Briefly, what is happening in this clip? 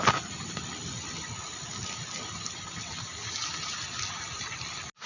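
Steady outdoor hiss, like rushing water or wind.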